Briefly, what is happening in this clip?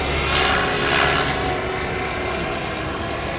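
Radio-controlled model helicopter flying overhead: a whine from its motor and rotor that wavers up and down in pitch.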